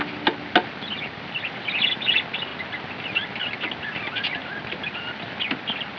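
Three sharp knocks of a small hammer tacking a paper notice onto a wooden post within the first second, then birds chirping in the background.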